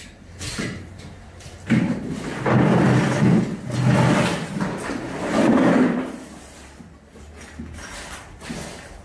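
A run of knocks and clattering, like objects being moved and set down, loudest about three seconds in and again near six seconds.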